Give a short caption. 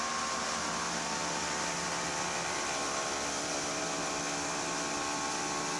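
Mercury outboard motor driving a boat at speed: a steady engine tone with slight shifts in pitch over rushing water and wind.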